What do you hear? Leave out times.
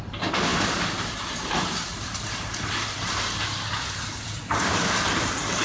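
Demolition excavator at work: a steady low diesel engine hum.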